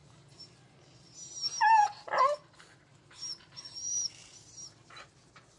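A muzzled dog gives two short, loud yelping cries about one and a half seconds in, the first falling in pitch, then softer whimpers, while ticks are being picked from around its head with tweezers.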